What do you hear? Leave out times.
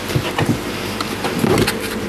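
A paper target sheet being handled.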